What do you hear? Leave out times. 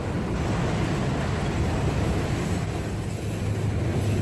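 Autorack freight cars of a CSX train rolling past at steady speed, a continuous rumble and clatter of steel wheels on the rails.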